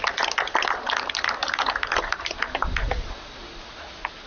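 Scattered applause from a small outdoor crowd, dense irregular claps that thin out and stop about two and a half seconds in.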